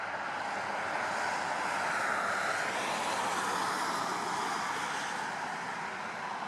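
Highway traffic passing close by: tyre and engine noise of a passing vehicle, a steady rush that swells to a peak about two and a half seconds in and eases off.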